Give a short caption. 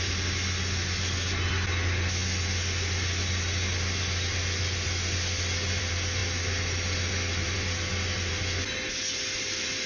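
Media blasting cabinet's blast gun spraying abrasive in a steady hiss, stripping rust from a metal stove part.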